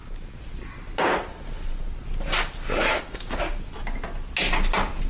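Metal hand tools clinking: a socket extension being fitted to a torque wrench and set on a suspension bolt, with a handful of separate sharp clicks and knocks, the loudest about a second in.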